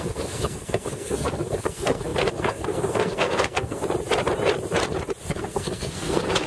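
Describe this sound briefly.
Strong wind buffeting the microphone: a steady rush of noise rising and falling with the gusts.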